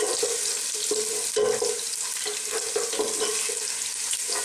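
Chopped garlic and ginger sizzling in hot oil in a cooking pot, while a wooden spoon stirs them and scrapes and knocks against the pot several times; the loudest knock comes about one and a half seconds in.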